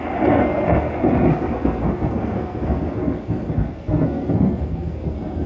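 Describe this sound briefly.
Thunder from cloud-to-cloud lightning.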